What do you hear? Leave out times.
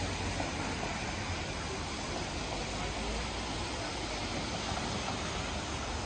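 City tram running along the street: a steady low rumble under an even wash of street noise, with no single clank or bell standing out.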